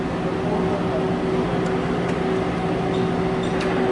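Industrial robot arm's servo drives humming steadily as the arm is jogged toward a taught point, with a few faint clicks.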